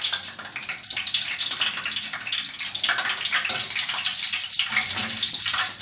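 Frying oil in an aluminium pan fizzing and crackling around a small test piece of dough: a steady hiss with scattered crackles, the oil not yet hot enough for frying.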